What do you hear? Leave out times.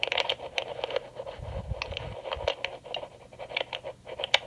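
Amplified scratching and rapid small clicks of a steel lock pick working the rotors inside an EVVA MCS magnetic cylinder lock.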